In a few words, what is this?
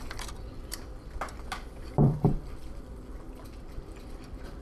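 pouring water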